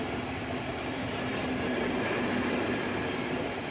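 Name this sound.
train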